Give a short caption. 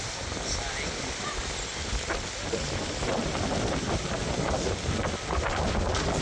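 Wind buffeting the microphone: a loud, uneven low rumble, with indistinct voices in the background.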